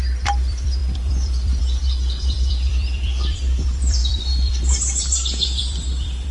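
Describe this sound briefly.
Birds chirping over a steady low hum.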